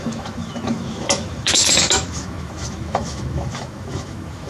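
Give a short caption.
Ratchet wrench clicking in short irregular runs with metal clinks as a socket unscrews the spark plug from a Briggs & Stratton lawnmower engine.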